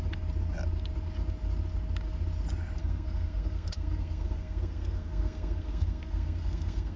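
Square-body Chevy 4x4 truck's engine running at low speed, heard from inside the cab: a steady deep rumble with a thin, steady whine over it. The driver says it is idling lower than usual and running rich up at this high elevation.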